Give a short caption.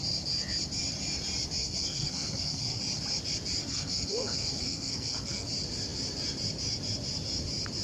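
Steady outdoor insect chorus: a high, fast-pulsing buzzing trill that keeps on without a break.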